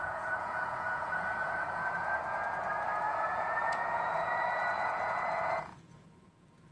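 A model diesel locomotive's TCS WOW 101 sound decoder sounding a held multi-tone air horn through its small speaker, one note slowly rising in pitch. It cuts off suddenly about five and a half seconds in, leaving only faint ticking.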